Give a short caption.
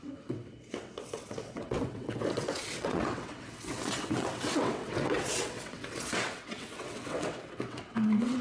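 Cardboard box and clear plastic insert of a Pokémon card collection box being handled and pulled open: irregular rustles, scrapes and clicks throughout.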